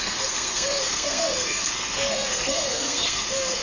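Vegetables sizzling in a wok over a stove fire: a steady hiss, with a single click at the start.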